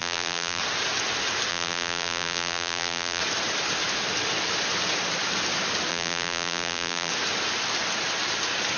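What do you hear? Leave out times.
Heavy rain from a severe thunderstorm falling steadily, an even hiss with no break.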